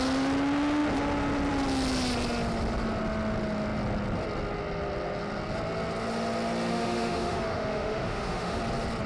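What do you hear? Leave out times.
Racing motorcycle engine heard from onboard at speed over a steady rush of wind, its pitch climbing and falling as the rider opens and closes the throttle through the corners.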